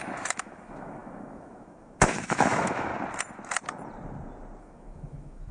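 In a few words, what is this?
rifle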